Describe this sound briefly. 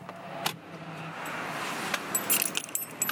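Steady city traffic noise.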